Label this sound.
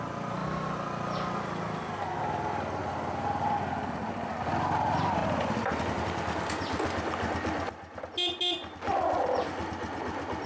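motorcycle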